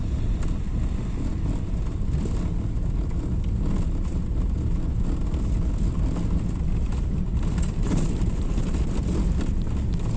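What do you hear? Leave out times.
Old Toyota Carina being driven, heard from inside the cabin: the engine running with steady road and tyre noise.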